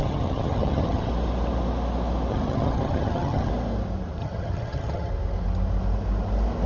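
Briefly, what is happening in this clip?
Heavy diesel engine of earthmoving machinery running steadily.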